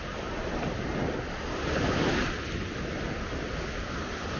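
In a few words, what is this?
ocean waves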